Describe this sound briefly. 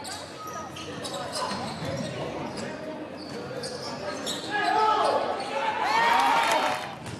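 A basketball bouncing on an indoor court, with voices and crowd noise echoing through the hall.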